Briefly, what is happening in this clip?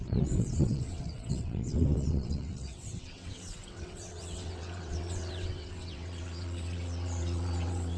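A large flock of birds in a bare tree, many calling at once in a steady chorus of short chirps and squeals.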